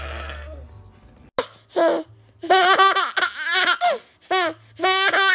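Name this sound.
baby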